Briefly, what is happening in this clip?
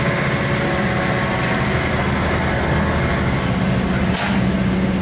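Kuhn Primor 3560 straw bedder running steadily off the tractor, its chopping rotor and fan blowing straw out of the spout, over the tractor's engine.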